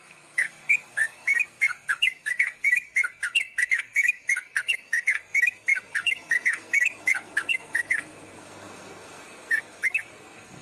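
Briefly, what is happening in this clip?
Yellow-vented bulbul (trucuk) singing a long, loud 'ropelan'.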